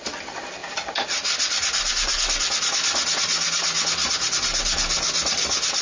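Hand sanding of a small model part, fast even back-and-forth strokes about five a second, starting about a second in after a few light clicks.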